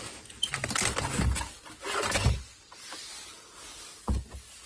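Rummaging in an old wooden chest of drawers: paper rustling and small clicks and knocks as a wooden drawer is pulled open and its contents are handled, with a single low knock a little past four seconds in.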